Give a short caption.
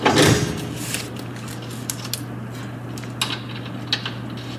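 Hand-tool clicks and a few metal clanks from working a coil spring compressor on a car's front coil spring.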